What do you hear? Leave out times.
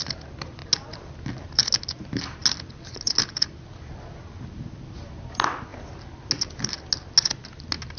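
Clay poker chips clicking together in a player's hand at the table: a run of short, sharp clacks at an uneven pace.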